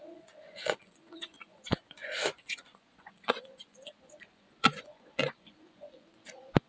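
Person eating noodle soup with a plastic spoon: soft chewing and mouth sounds, broken by several short sharp clicks and taps.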